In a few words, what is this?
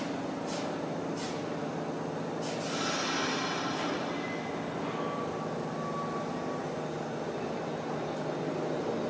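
subway train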